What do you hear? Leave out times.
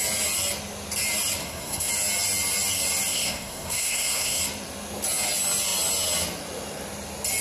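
Makita DGA404 18V cordless 100 mm angle grinder grinding steel bars.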